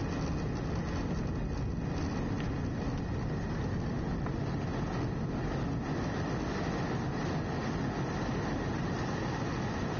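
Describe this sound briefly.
An Airbus A319's jet engines at takeoff power, heard from inside the cabin: a loud, steady roar with faint high whining tones above it, through the takeoff roll and lift-off.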